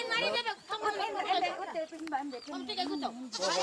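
Several high human voices, quavering with a fast tremble and overlapping. They grow louder and fuller near the end.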